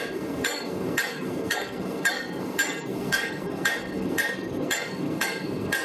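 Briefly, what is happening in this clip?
Hand hammer striking a red-hot farrier's rasp on an anvil as the blade is forged.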